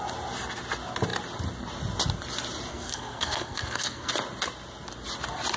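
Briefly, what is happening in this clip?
A deck of tarot cards shuffled by hand.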